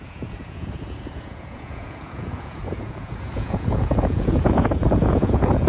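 Wind buffeting the microphone of a camera on a moving motorcycle: a low, gusty rumble that grows much louder about four seconds in.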